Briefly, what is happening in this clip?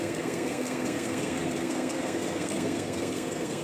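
Steady mechanical hum, as of a fan or motor running, with a faint tick or two.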